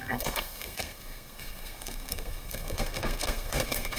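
Small metal parts of a hand-crank wax extruder clicking and tapping as the die disc and end cap are handled and fitted onto the barrel: irregular light clicks, more frequent in the second half.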